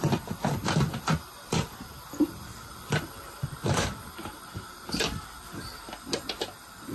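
Lid being fitted and locked onto an aluminium pressure cooker: a string of light metal clicks and knocks, with the loudest clank about four seconds in.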